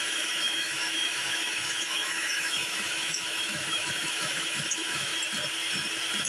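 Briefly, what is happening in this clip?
Electric hand mixer running steadily at speed, its beaters whisking eggs and powdered sugar into a froth in a glass bowl.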